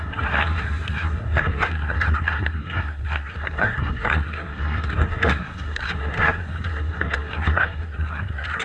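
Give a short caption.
Wind rumbling on a microphone mounted on a Laser dinghy's foredeck, with water splashing against the hull and frequent irregular sharp slaps.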